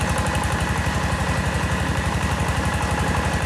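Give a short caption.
Engine-driven mobile rice huller running steadily while husking paddy: a fast, even engine beat with a steady high whine from the spinning machinery.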